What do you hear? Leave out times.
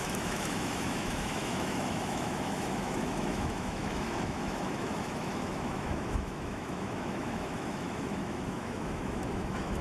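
Steady rushing noise of a wintry thunderstorm shower, precipitation falling with a constant hiss.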